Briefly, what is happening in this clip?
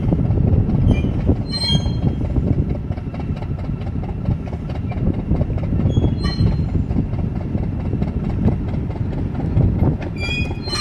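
Locomotive BSC1 running along the track with a continuous rumble, its wheels giving a few brief high-pitched squeals against the rails.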